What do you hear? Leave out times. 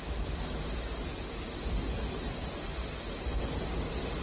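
Abrasive belt polishing machine working a spinning stainless steel pot lid: a steady grinding hiss.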